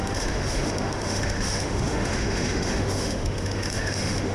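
Penn spinning reel being cranked to bring in a hooked pompano through the surf, its whir rising and falling with each turn of the handle, over steady wind rumble on the microphone and washing waves.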